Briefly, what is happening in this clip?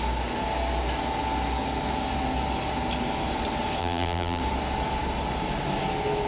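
Steady hum of running machinery with a constant high whine and a low rumble.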